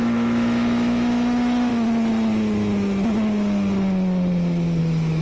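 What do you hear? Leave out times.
Formula Renault 2000 single-seater's 2-litre four-cylinder engine heard onboard at racing speed.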